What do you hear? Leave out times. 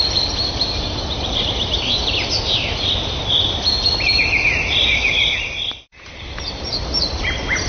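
Forest ambience: many birds chirping and trilling at once, over a steady low rumble.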